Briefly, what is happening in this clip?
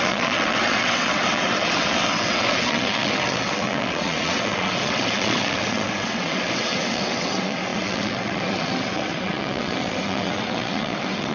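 Agusta A109E Power twin-turbine helicopter running on the ground with its rotors turning.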